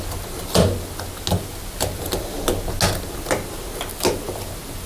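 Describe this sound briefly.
Hands working a rubber washing machine door seal onto the rim of the cabinet's front opening: scattered irregular clicks and taps as the seal lip is pulled and pressed into place.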